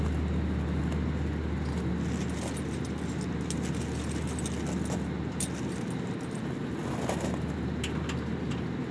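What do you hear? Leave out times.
Hand work on a sheet-metal duct access panel.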